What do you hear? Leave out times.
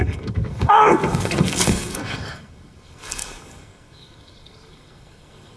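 A scuffle at a car door: a quick run of knocks and thuds.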